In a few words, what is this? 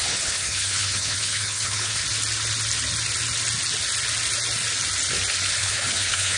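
stream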